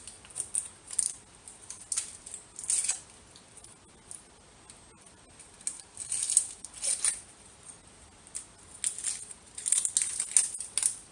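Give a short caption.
A hand squeezing and kneading a raw ground-meat meatball mixture in a plastic bowl: irregular wet squelches and squishes in bursts, with short pauses.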